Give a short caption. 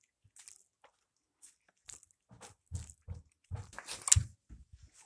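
A cat crunching dry kibble, with irregular sharp crunches.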